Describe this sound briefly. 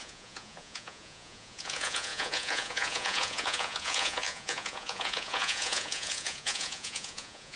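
Packaging being handled and unwrapped.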